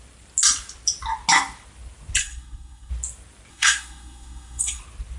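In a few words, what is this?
mouth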